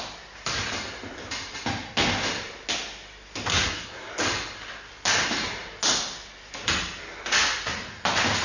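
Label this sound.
thuds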